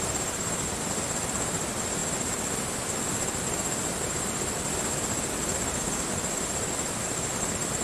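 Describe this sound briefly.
Insects trilling in one steady, unbroken high tone over the even rush of a flowing river.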